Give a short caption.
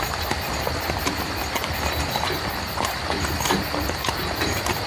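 Horse hooves clip-clopping in an uneven run of knocks, over the low rumble of a horse-drawn carriage's wheels.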